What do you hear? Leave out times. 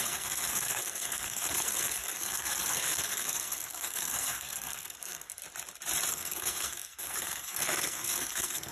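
Thin plastic bags crinkling as small bags of diamond painting drills are handled and pushed into a larger clear plastic bag, with scattered sharp clicks.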